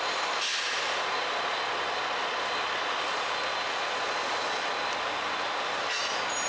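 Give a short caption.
DEC700 diesel-electric railcar coming to a stop at a platform.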